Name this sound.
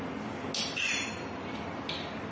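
pipe fitting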